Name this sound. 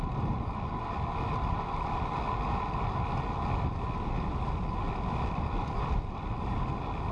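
vehicle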